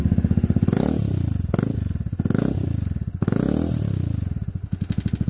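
Vespa GTS 300's single-cylinder four-stroke engine through a Remus aftermarket exhaust, idling with a steady beat. The throttle is blipped three times, the revs rising and falling each time, and then it settles back to idle.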